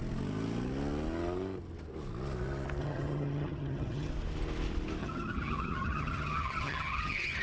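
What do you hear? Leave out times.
Turbocharged Mazda Miata driven hard and drifting: the engine revs up and drops back over and over.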